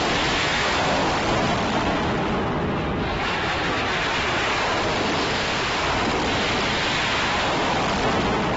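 Continuous loud, distorted roar of rockets launching from M142 HIMARS launchers, the high end thinning briefly about two and a half seconds in.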